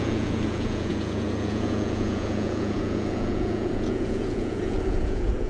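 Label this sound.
tractor engine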